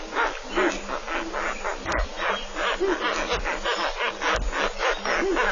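Steady rhythmic pulsing chorus of calling animals, about four even pulses a second, with a couple of faint low knocks.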